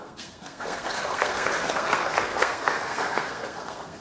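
Audience applauding in a hall, starting about a second in and easing off near the end.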